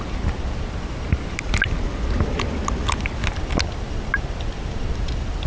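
Irregular sharp clicks and pops heard underwater over a coral reef, a handful in all, the loudest about two seconds in, over a low rumble of moving water.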